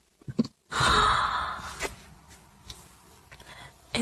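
A woman sighs once, a breathy exhale about a second in that fades away over about a second.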